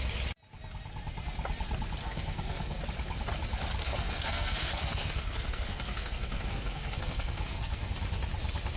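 Steady engine rumble under general outdoor noise, cutting out abruptly about half a second in and then resuming.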